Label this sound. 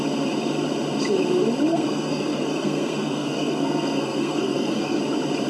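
room tone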